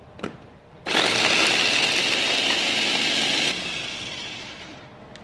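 Electric food processor with a top-mounted motor unit chopping spring onion and carrot: a couple of clicks as the motor unit is seated on the lid, then the motor runs loud and steady for about three seconds and winds down after it is released.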